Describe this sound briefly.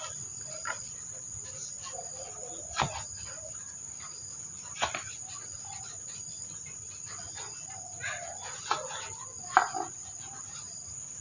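A kitchen knife slicing tomatoes on a wooden cutting board, giving a dozen or so irregular sharp taps as the blade meets the board. Under the taps runs a steady high-pitched insect drone.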